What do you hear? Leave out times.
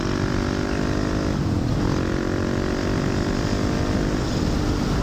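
Husqvarna 701 supermoto's single-cylinder engine running loud through a Wings aftermarket exhaust while riding.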